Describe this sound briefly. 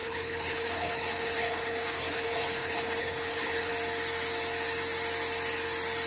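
A small electric motor whirring steadily.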